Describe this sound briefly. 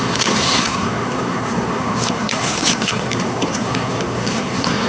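Cardboard basketball trading cards handled and flipped one by one: soft sliding swishes of card on card with irregular sharp flicks and snaps as each card is pulled from the stack.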